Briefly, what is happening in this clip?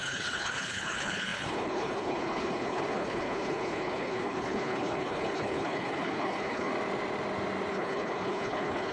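Scale RC trucks driving: a steady high whine from their electric drives.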